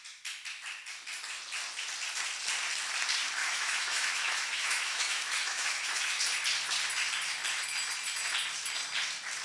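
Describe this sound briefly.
Audience applauding.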